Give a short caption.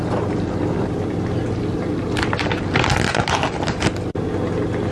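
Steady low hum of kitchen room noise.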